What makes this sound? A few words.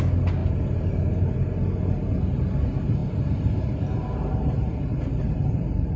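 road traffic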